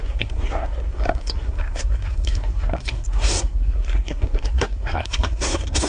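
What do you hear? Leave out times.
Close-miked eating of noodles with chopsticks: chewing with many short, sharp mouth sounds scattered irregularly, over a steady low hum.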